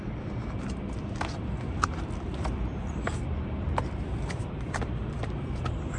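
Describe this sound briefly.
Steady road-traffic rumble with light, irregularly spaced clicks and taps over it.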